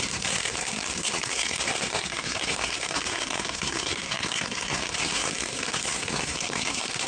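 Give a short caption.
Steady rain falling close by: an even hiss dotted with many sharp drop ticks.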